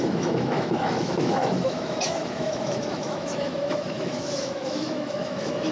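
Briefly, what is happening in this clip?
E233-series electric train running on the rails, heard from inside the front car, with wheel-on-rail rumble and a motor whine that slowly falls in pitch as it slows into a station.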